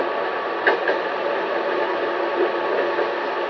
The recording was made on the train between Benevento and Avelino, a rail line that was shut down in October 2012.
This recording was made with contact mics.